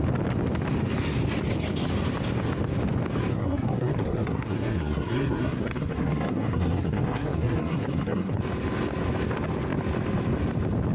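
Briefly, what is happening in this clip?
Wind rushing over the microphone of a moving motorcycle, a loud, steady roar, with the motorcycle's running mixed into it.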